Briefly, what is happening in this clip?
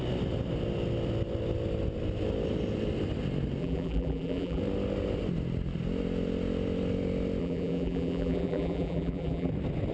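Snowmobile engine running at speed, its pitch rising and falling with the throttle.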